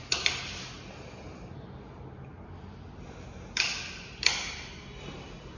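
Footsteps on a hard tiled floor: a few sharp clacks in two groups, the first right at the start and the second about three and a half seconds in, each ringing briefly in a small tiled bathroom.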